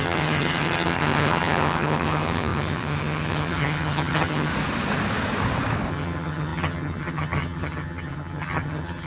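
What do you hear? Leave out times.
Wind buffeting the microphone and a low rumble from riding a bicycle over brick paving.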